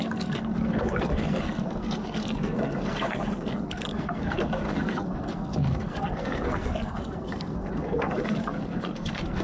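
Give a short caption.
Canoe paddling on calm lake water: the paddle dipping and water trickling and dripping, with a few light knocks.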